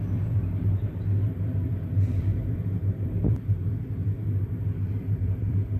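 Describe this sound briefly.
Steady low hum or rumble.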